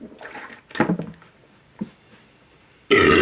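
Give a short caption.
A person gulping soda from a bottle, with a few soft swallows.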